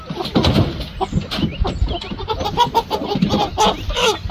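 Rainbow Ranger broiler chickens clucking in a run of short calls that come more often in the second half, as the last birds are caught and lifted by hand into the crate.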